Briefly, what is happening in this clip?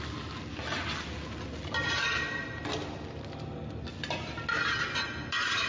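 Hot oil tempering of fried shallots, red chillies and curry leaves sizzling as it is poured into a pot of rasam.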